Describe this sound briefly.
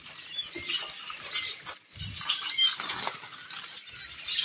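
Small birds chirping.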